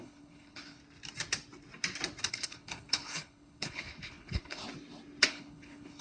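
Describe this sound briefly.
Irregular plastic clicks and light taps from handling a DVD case and setting a disc on an external disc drive, over a faint steady hum.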